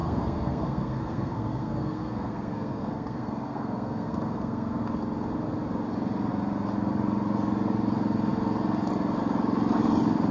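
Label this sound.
motorcycle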